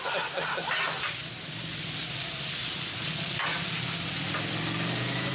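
Chopped bacon sizzling on a hot Blackstone flat-top griddle, with a metal spatula scraping and turning it across the steel plate a few times.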